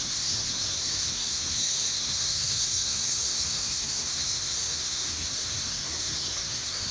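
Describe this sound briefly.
Rainforest ambience: a steady, high-pitched drone of insects over the continuous rush of a waterfall.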